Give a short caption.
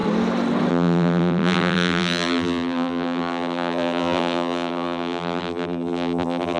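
DTM GT3 race cars running at racing speed, their engine notes climbing and dropping through the gears, several engines overlapping.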